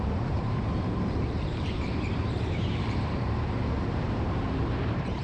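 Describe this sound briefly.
Onboard sound of an indoor electric racing kart at speed. The motor's whine rises and falls in pitch as the kart accelerates out of corners and slows into them, over a steady low rumble from the tyres and chassis.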